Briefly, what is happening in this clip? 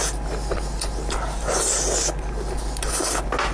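Close-miked eating of braised sheep's head: wet, sticky tearing of meat pulled apart by plastic-gloved hands, with mouth smacks and chewing in irregular short bursts and clicks. A steady low hum runs underneath.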